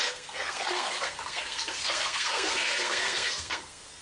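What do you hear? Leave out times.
Water splashing and sloshing.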